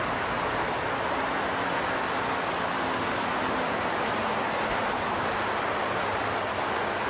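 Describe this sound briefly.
Steady roar of freeway traffic below, a constant wash of tyre and engine noise with no distinct events.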